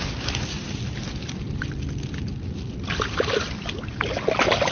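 A bass being let go into shallow water at the bank, a slosh of water as it slips in and swims off. About three seconds in comes a run of crackling as hands push through dry grass stems, over a steady low rumble of wind on the microphone.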